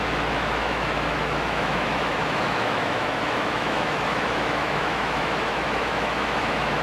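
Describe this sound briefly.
A loud, steady rushing noise that never changes, with a faint low hum coming and going beneath it.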